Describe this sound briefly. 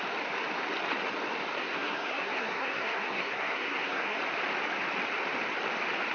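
Shallow stream rushing steadily over rocks and spilling down small cascades, an even, unbroken sound of flowing water.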